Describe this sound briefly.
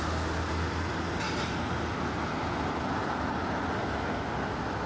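Road traffic.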